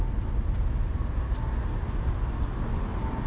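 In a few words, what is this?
traffic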